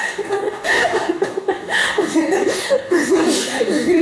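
A woman laughing heartily in repeated bursts, with a man laughing along by the end.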